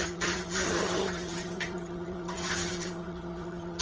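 Gravelly bonsai soil being scooped from a bowl and poured into a bonsai pot: short gritty rustles and scrapes in the first second or so and again near the middle, over a steady low electrical hum.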